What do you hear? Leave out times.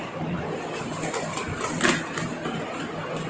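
Cardboard packaging being handled and opened.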